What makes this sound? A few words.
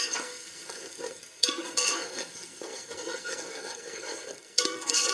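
frying food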